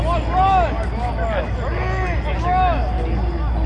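Distant shouted voices carrying across an open football field, a few long calls that rise and fall in pitch, over steady low background noise.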